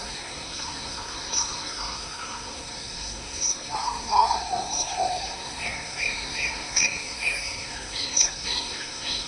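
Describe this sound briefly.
Forest ambience.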